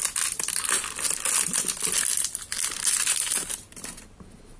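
Crinkly wrapping being handled and crumpled by fingers, with one sharp click about a second in. The crinkling stops about four seconds in.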